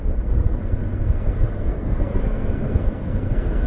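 Kawasaki Versys X300 motorcycle's parallel-twin engine running on the move, a steady low rumble.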